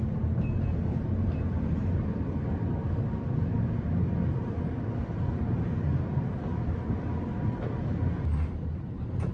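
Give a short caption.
Historic electric tram running along its rails: a steady rumble of the moving car.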